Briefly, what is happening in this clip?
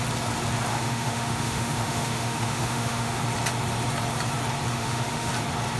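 Salmon and sliced red onion sizzling in a frying pan over a steady low hum, with a few faint clicks as a wooden spoon stirs them.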